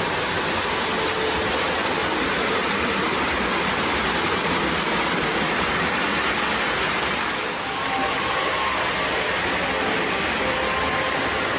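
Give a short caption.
O gauge model trains running around a layout: a steady rolling rumble of metal wheels on the track.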